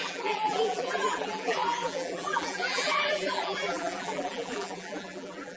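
Overlapping chatter of several people talking at once among football spectators, with no single voice standing out.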